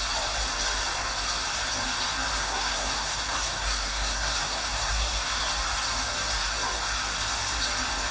R. Igreja, Seixezelo, Portugal - Source of river Febros
Recording made at the source of the river Febros, in the place we have water falling into a stone tank, and in the case of this record, the recorder was placed inside a ventilation pipe existing on the site.
Porto, Portugal, February 2022